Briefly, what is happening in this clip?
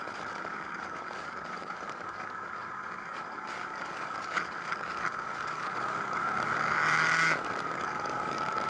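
Honda VFR800 VTEC's V4 engine running under way, mixed with wind noise, heard from an onboard camera; the engine note drifts gently up and down.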